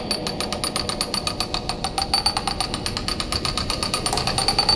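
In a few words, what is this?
ratchet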